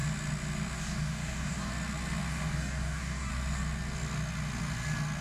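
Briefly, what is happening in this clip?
Turboprop engines and propellers of a de Havilland Canada DHC-6 Twin Otter floatplane running steadily at low taxi power, heard from under the wing. The deep drone carries a high turbine whine that wavers slowly up and down in pitch.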